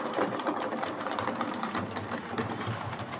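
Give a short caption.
Hornby OO gauge King class model locomotive running on the track after its repair: its small electric motor whirring steadily, with many small clicks from wheels and track. The sound starts suddenly.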